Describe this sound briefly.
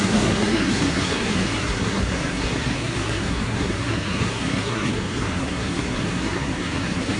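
Double-stack intermodal freight train's well cars rolling past: a steady rumble of steel wheels on the rails with clickety-clack over the rail joints and now and then a short run of louder clicks.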